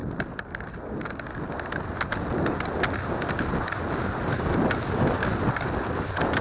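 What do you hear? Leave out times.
Airflow rushing over the microphone of a model rocket's onboard camera as the rocket falls back to earth, growing louder as it goes.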